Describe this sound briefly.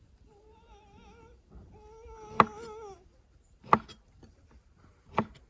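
Cleaver chopping feijoas on a wooden cutting board.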